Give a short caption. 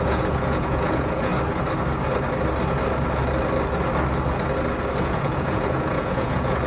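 Vertical milling machine running steadily, its spindle turning a drill bit to drill a metal block held in the vise.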